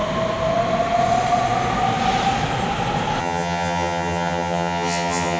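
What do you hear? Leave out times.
Taiwan Railways EMU3000 electric multiple unit pulling out past the platform and accelerating, growing louder. Its traction motors give a whine that climbs steadily in pitch as the train gathers speed, over the rumble of the cars.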